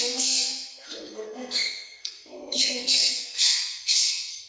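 Baby macaque crying in a string of harsh, high-pitched screams, about eight in a row, with lower calls between them.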